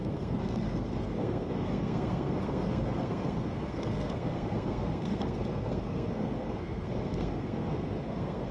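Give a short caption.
Wind rushing steadily over the microphone of a camera on a road bike going downhill at about 20 to 30 mph.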